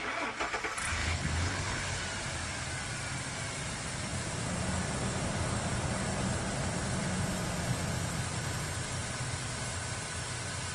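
2000 Ford F-150's 4.2-litre V6 cranking briefly and catching, then idling steadily. A vacuum elbow on the PCV valve hose at the front is leaking and sucking air at idle.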